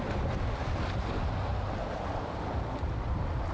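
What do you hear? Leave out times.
Sea waves breaking and washing up against the sea-wall steps in a continuous, gently surging rush, with wind buffeting the microphone.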